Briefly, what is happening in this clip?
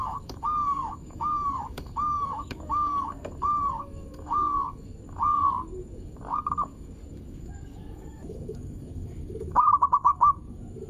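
Perkutut (zebra dove) cooing: two long runs of short, falling coo notes that come faster and faster.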